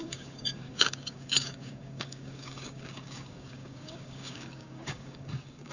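Soil being dug and worked with gloved hands and a garden hand tool: scattered soft crunches and scrapes, the loudest two about one and one and a half seconds in, over a faint low steady hum.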